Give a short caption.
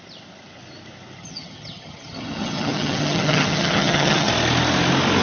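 A vehicle engine running close by.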